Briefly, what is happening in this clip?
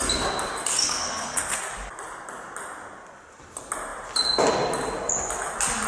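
Table tennis rally: the ball clicking off the rackets and the table in quick alternation, each hit with a short ringing ping.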